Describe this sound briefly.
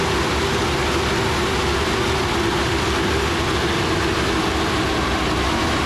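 1941 Universal Carrier under way: its Ford flathead V8 and tracked running gear running at a steady speed, a loud mix of mechanical noise with a steady whine.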